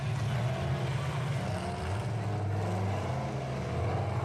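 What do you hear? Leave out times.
Several demolition derby pickup trucks' engines running loud and revving, their pitch rising and falling.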